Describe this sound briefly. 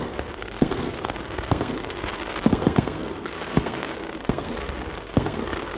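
Royal Fireworks 'Golden Power' fireworks cake firing shot after shot.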